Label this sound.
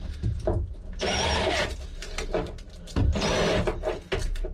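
cordless drill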